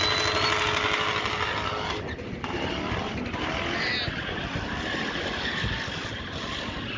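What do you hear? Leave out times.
A car's engine held at high revs while it spins its rear tyres in donuts and burnouts, with the tyres squealing. The engine note swings up and down as the car circles.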